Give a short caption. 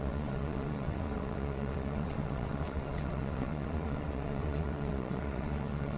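Airbus A380 cabin noise during taxi: a steady low rumble of the engines at taxi power and the rolling aircraft, with a faint steady hum.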